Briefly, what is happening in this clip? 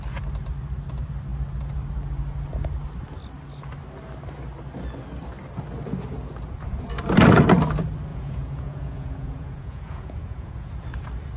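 A Honda walk-behind lawnmower being tipped back down onto its wheels after draining its oil.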